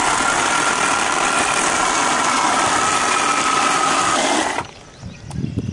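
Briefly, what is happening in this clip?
Bosch electric chainsaw cutting through a log.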